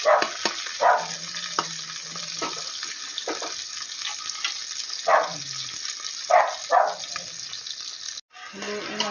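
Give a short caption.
Garlic, onion and tomato sizzling in hot cooking oil in a pan, with a steady hiss that eases off a little. A spatula scrapes and taps against the pan as the food is stirred.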